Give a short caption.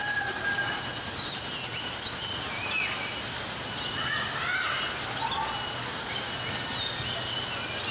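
Rural birdsong: scattered small-bird chirps.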